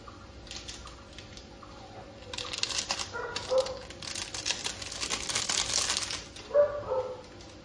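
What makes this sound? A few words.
seasoning packet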